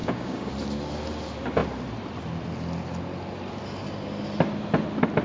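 Distant fireworks going off: single sharp bangs about half a second and one and a half seconds in, then a quick run of four or five near the end, over a steady low engine hum of nearby traffic.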